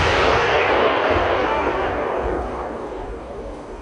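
A 2S19 Msta-S 152 mm self-propelled howitzer firing a single shot: a sudden loud boom whose rumble rolls on and fades away over several seconds.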